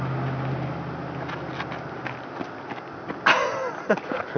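A passing motor vehicle's engine hum and road noise fading away. About three and a half seconds in, a person's voice cuts in suddenly and loudly, followed by people talking.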